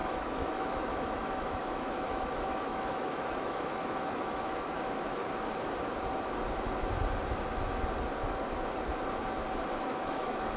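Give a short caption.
Fire engine running its water pump, a loud, steady engine drone with a constant whine through it, while its hoses are charged.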